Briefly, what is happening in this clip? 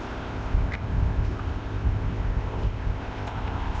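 Alsthom diesel-electric locomotive's engine running in a low, steady rumble as the train approaches at a crawl, getting gradually louder.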